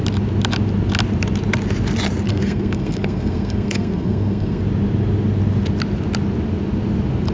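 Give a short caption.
Scattered small clicks and ticks of a precision screwdriver and plastic helicopter parts being handled and fitted.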